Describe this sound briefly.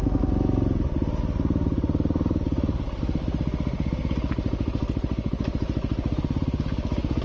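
A motor vehicle engine running continuously.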